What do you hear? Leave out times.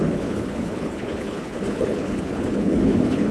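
Steady rain with rolling thunder rumbling through it.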